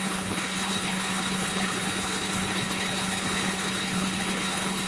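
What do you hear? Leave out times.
Single-serve personal blender motor running continuously as it blends chunks of beetroot, strawberry, watermelon and banana with a little water.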